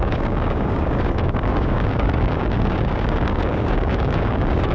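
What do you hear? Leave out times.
Steady wind rush buffeting a microphone held outside a car moving at highway speed, with road and traffic noise underneath.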